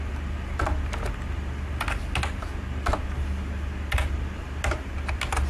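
Computer keyboard being typed on: single keystrokes and short quick runs spaced about a second apart, over a steady low hum.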